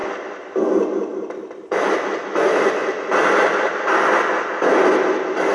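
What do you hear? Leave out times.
Radio scanning rapidly through stations, as a ghost-hunting 'spirit box' does.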